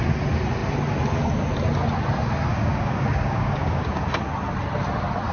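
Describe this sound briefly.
Steady low rumble of motor vehicle noise, with a few light clicks as the small wind turbine's tail is fitted by hand.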